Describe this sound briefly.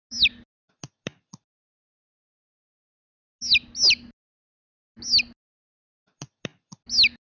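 Baby chick peeping: high, loud peeps that slide down in pitch, about nine of them, singly and in pairs, with a few short sharp clicks between them.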